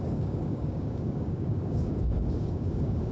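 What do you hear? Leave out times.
A low, rumbling noise like wind.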